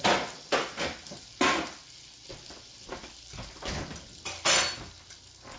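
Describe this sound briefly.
Kitchen dishes and metal utensils clinking and knocking in a run of separate sharp strikes.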